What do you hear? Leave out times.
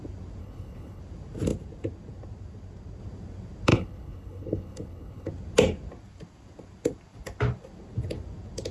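Scattered, irregular clicks and ticks of a lock pick and tension tool working the pins of a Winkhaus five-pin brass euro cylinder fitted with spool driver pins.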